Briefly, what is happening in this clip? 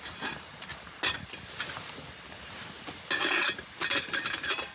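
Metal cooking pot and its lid clinking against the grill and rock as the pot of heated water is lifted off the campfire and uncovered.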